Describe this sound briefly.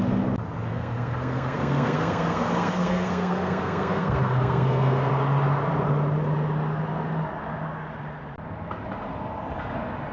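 Car engines revving hard during burnouts and drifts, with tyres spinning. The engine note rises and falls again and again.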